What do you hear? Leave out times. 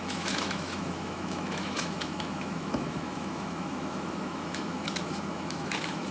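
Parchment baking paper rustling and crinkling in short scattered crackles as it is handled and folded up around a shaped loaf of bread dough, over a steady low hum.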